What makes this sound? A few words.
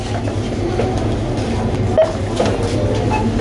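checkout scanner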